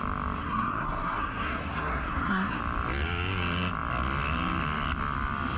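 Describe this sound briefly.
Motocross bike engine running hard, its pitch rising and falling several times as the throttle opens and closes.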